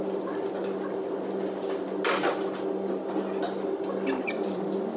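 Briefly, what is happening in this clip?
Steady low workshop hum with a few metallic clinks and taps from handling tools under a car.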